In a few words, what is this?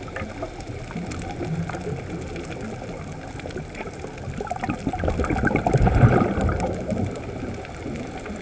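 diver bubbles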